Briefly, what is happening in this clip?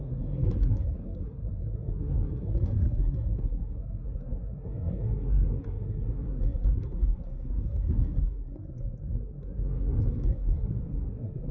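Car driving in city traffic heard from inside the cabin: a steady low rumble of engine and tyre noise.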